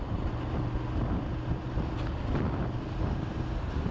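Ducati Monster 696's air-cooled L-twin engine running steadily at low city speed, with wind rushing over the camera microphone.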